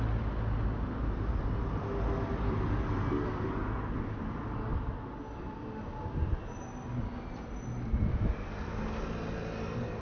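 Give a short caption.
City street traffic noise heard from a moving bicycle: a steady low rumble of vehicles and road noise, with a few short high chirps and a couple of brief knocks late on.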